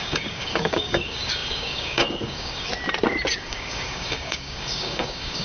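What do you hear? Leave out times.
Metal clinks, taps and knocks of coffee-making gear being handled: a stainless hand coffee grinder, a tin and a moka pot set down and moved about, with birds chirping faintly.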